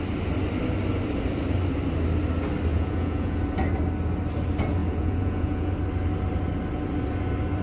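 Steady low drone of a cargo ship's machinery, with a couple of faint clicks about three and a half and four and a half seconds in.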